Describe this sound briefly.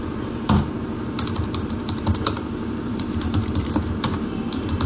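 Computer keyboard typing: quick, irregular keystrokes as lines of router configuration commands are entered.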